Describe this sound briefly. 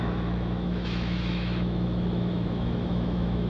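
Steady low hum of the launch pad's ground equipment, with several steady low tones, around a fuelled Falcon 9 venting oxygen vapour.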